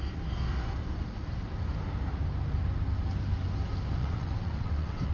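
Pickup truck driving, heard from inside the cab: a steady low engine and road rumble.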